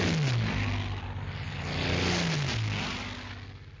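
Propeller aircraft engines passing low overhead, a loud roar that swells and fades, with the engine note falling twice as they go by.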